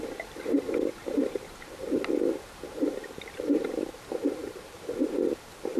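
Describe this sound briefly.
Muffled underwater water noise picked up by a snorkeler's submerged camera as he swims.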